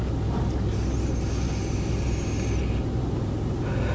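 A long draw on a vape pod pen: a soft airy hiss with a faint thin whistle, from about a second in until around the three-second mark, over a steady low hum inside the car.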